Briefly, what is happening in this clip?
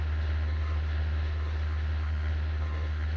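A steady low mechanical hum with a layer of hiss, unchanging throughout.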